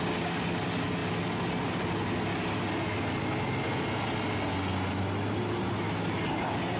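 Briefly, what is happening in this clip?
Lindner Urraco 95 DK mobile shredder running and shredding scrap metal, a steady low machine drone with a dense mechanical noise over it that dips slightly in pitch now and then as the load changes.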